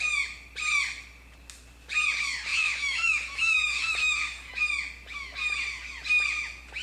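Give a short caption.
A flock of birds squawking, with many harsh calls repeating rapidly and overlapping.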